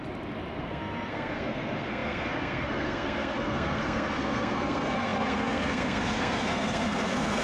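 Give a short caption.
Airbus A320neo's Pratt & Whitney PW1100G geared turbofan engines on final approach to land, growing steadily louder as the jet comes closer: a whine of several steady tones over a rush of noise.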